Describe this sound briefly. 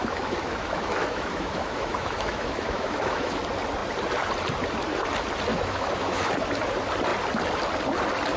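Shallow creek running over rocks, a steady rush of water, with small scattered splashes from a dog wading through it.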